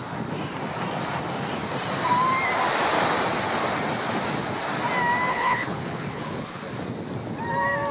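Choppy sea water washing and splashing, with wind on the microphone. Three short calls at a steady pitch stand out over it, about two and a half, five and a half and seven and a half seconds in.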